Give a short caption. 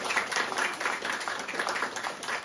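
Audience applauding, many hands clapping without a break.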